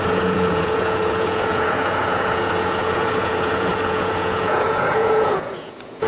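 Vertical milling machine running, its end mill cutting a connecting rod cap: a steady motor hum with a constant whine. The sound drops away for a moment near the end, then returns.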